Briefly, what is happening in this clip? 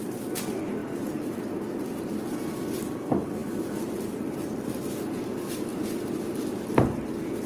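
A few soft thumps over a steady low hum as Ragdoll kittens leap and land on a rug.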